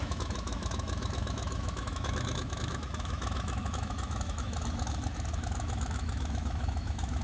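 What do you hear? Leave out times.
Oldsmobile Cutlass 442 engine idling, a steady low-pitched sound that holds at an even level with no revving.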